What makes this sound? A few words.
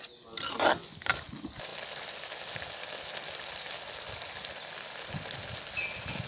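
frying food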